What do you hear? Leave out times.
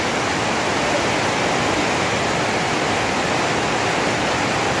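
Swollen flash-flood torrent of muddy water rushing, with heavy rain falling; a loud, steady rush with no breaks.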